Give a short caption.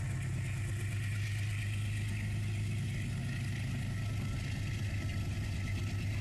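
Metro-North GE Genesis P32AC-DM diesel locomotive's V12 engine working hard as the train pulls away, a heavy low drone that grows louder and belches thick diesel smoke.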